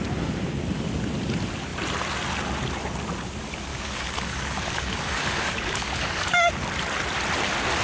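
Soft sea ambience, a steady wash of waves, with one brief high squeak about six and a half seconds in.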